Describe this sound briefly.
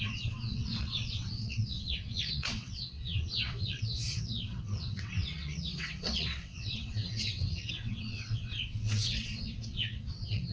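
Birds chirping busily: many short, high calls one after another, over a steady low hum.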